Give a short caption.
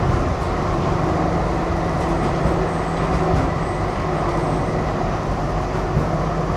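Tram running on its rails, heard from inside the car.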